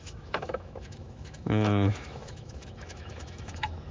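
A man's short held vocal sound, a hum or drawn-out 'ehh', about halfway through, over low background noise with a couple of faint clicks.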